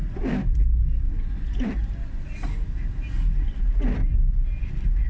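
Car driving, heard from inside the cabin: a steady low engine and road rumble, with three short sounds falling in pitch, about half a second, two seconds and four seconds in.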